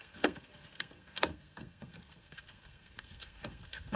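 Hard plastic clicks and knocks from a Vauxhall Corsa D's air filter box as the intake hose is pulled off and the lid is worked free of its clips, a few sharp knocks spaced apart over quiet handling noise.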